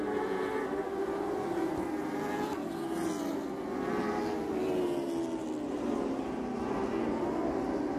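Several dwarf race cars' engines running at racing speed, their pitches rising and falling and overlapping as the cars circle the dirt oval.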